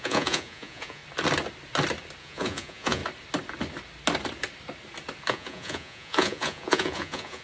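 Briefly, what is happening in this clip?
A pointed metal punch pressed by hand through thin aluminum cake-pan sheet, making quick, irregular sharp clicks in uneven runs as each hole pops through along the traced star.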